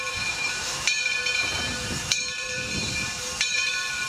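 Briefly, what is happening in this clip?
Steam locomotive working past with its train: regular exhaust chuffs under steady hissing steam.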